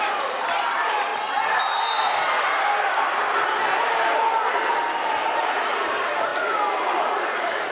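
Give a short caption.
Crowd chatter echoing in a gymnasium, with a basketball bouncing on the hardwood floor during free throws.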